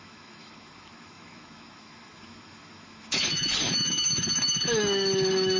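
Racetrack starting-gate bell ringing loudly and steadily, starting abruptly about three seconds in as the gates open. Near the end a long, held pitched tone joins it.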